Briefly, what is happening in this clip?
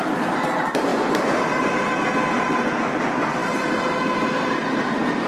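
Loud, continuous rattling of snare drums from a school drum-and-bugle band playing a march, with faint held tones over it and a few sharp clicks.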